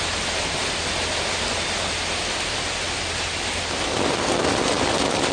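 Steady rain falling on a wooden deck, growing louder about four seconds in.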